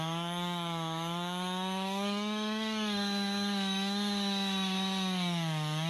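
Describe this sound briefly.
Two-stroke chainsaw cutting into a pine trunk.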